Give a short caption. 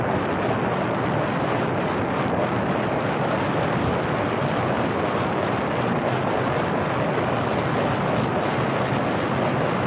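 Steady wind rushing over the microphone of a camera mounted on a moving car.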